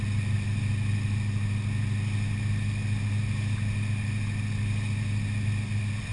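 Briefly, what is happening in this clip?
2001 BMW E39 M5's V8 heard through a muffler-delete exhaust with a Tubi X-pipe, cruising with a steady low drone, recorded close to the tailpipes.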